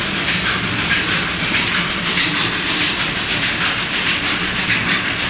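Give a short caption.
Industrial paging feeder feeding items under a thermal inkjet printhead, its belts and rollers running with a steady, even, rhythmic clatter.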